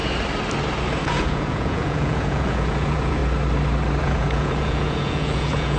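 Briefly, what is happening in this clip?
City traffic noise with a motor vehicle engine running.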